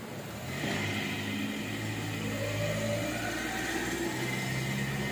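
Can pallet-handling machine running in automatic: a steady motor and drive hum, with a rising whine from about one and a half seconds in as a motor speeds up.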